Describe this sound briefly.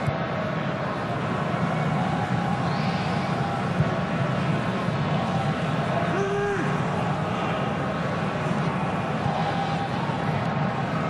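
Stadium crowd noise during play: a steady din of many voices from the stands.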